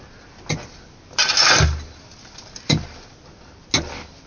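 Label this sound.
shovel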